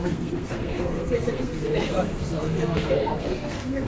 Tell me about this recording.
Students waiting in a very long line, in a sandwich shop.